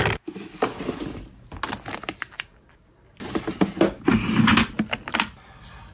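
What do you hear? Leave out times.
Close-up handling noises of nail supplies: a drawer sliding open and small gel polish bottles clicking and knocking as they are picked out and set down in a cardboard tray, with rustles in between. The clicks and knocks come in irregular clusters broken by a few short silent gaps.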